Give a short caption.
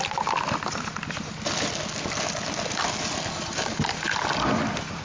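Thin plastic cups clicking and knocking as they are handled, pulled apart and set on a wooden table, a few separate light taps spread through the moment.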